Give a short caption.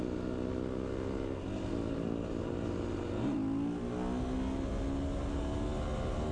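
Husqvarna FE 350 single-cylinder four-stroke enduro engine under way, repeatedly rising in pitch and dropping back several times as it changes gear.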